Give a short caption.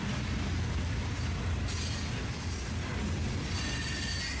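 Freight train of hopper cars rolling past close by: a steady low rumble of wheels on rail, with the wheels squealing briefly a few times.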